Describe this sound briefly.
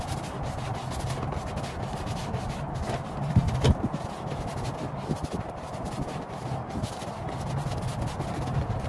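Repeated rubbing and scrubbing strokes as a rubber car floor mat is washed by hand with soapy water.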